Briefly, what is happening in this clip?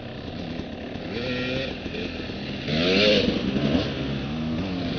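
Off-road dirt bikes racing past one after another, engines revving up and dropping back as each one comes by and fades off.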